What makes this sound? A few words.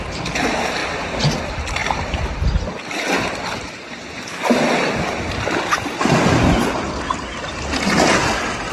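lake waves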